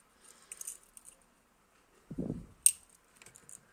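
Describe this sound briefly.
Glass test tubes clicking and tapping against each other as they are handled, with light rustling.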